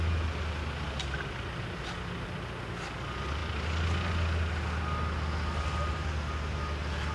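Heavy construction vehicle's engine running with a low hum, and from about three seconds in its reversing alarm beeps repeatedly.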